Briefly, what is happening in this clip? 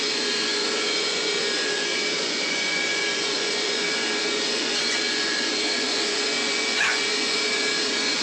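Carpet cleaner running with a steady whine throughout, while a corgi puppy barks and yips at it about a dozen times.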